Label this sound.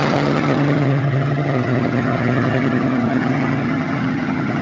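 car engine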